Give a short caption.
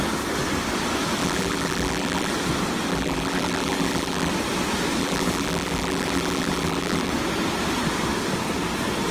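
Freight hopper wagons rolling steadily past on the track, a loud continuous rumble and clatter of wheels.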